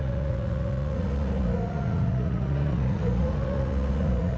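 Weedoo workboat's engine and hydraulic system running steadily while driving the engaged weed cutter through reeds. The pitch sags a little about midway and comes back up.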